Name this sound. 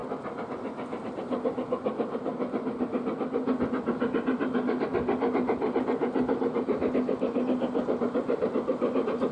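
steam locomotive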